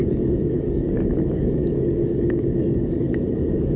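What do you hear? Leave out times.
Steady low rumble of a car driving on a paved road, heard inside the cabin: tyre and engine noise, with a faint high steady tone and a few scattered faint clicks.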